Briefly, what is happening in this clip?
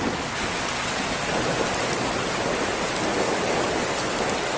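Steady rain falling.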